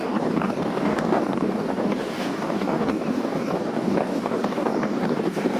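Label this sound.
vehicle wind noise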